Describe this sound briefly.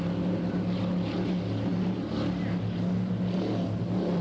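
Offshore racing powerboat running flat out across the water, its engine a loud, steady drone over the rush of wind and spray.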